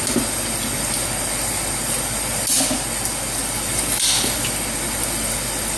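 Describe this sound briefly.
Kitchen tap running steadily into a stainless steel bowl in the sink, with scattered sharp knocks and clicks of a knife and scissors against a plastic cutting board as fish is cleaned.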